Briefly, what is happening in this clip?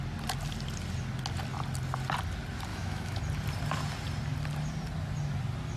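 Raw chicken feet being mixed in a plastic bowl of batter: irregular clicks and clacks as the feet knock together and against the bowl, over a low steady hum.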